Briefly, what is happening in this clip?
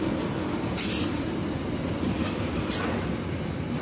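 Freight train passing close by.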